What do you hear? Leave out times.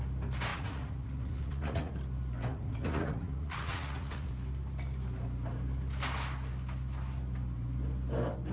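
Excavator's diesel engine running steadily. Over it come about a dozen irregular sharp cracks and crunches as the machine works.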